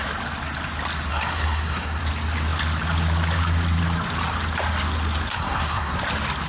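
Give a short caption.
Water trickling and rippling steadily out of a culvert partly blocked by a beaver dam of sticks and mud, with scattered small clicks and splashes.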